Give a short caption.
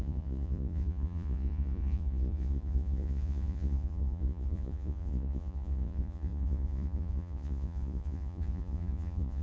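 Steady low rumble of engine and tyre noise inside a Jeep Wrangler's cabin as it drives at town speed.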